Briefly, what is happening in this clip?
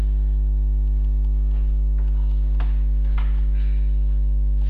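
Loud, steady electrical mains hum at about 50 Hz with many overtones, an interference hum in the recording. A few faint knocks come through underneath.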